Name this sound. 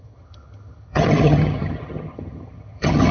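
firework shell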